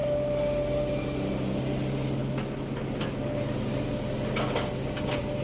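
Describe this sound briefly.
Sumitomo S265 hydraulic excavator's diesel engine running steadily under digging load, with a held whine above the engine hum. Scattered short knocks and scrapes come from the steel bucket working through soil and stones.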